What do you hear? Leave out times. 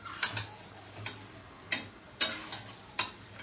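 A metal spatula stirs and scrapes marinated chicken and onions in a metal kadai, clinking against the pan again and again.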